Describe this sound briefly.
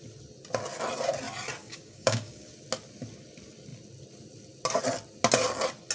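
Spatula stirring vegetables frying in a metal pan: repeated clinks and longer scrapes against the pan over a faint sizzle.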